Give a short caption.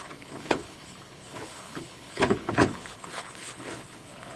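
Plastic kayak hull bumping and scraping along a truck rack's metal crossbars as it is slid off: irregular knocks and rubs.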